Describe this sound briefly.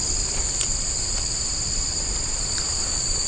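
Steady chorus of insects shrilling in several even high-pitched tones.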